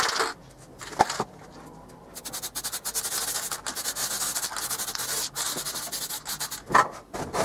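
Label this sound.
spray can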